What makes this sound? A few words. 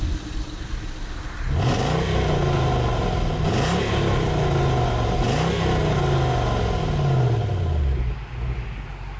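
car exhaust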